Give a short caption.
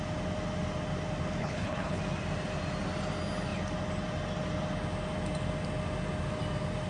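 Engines of utility bucket trucks running at idle.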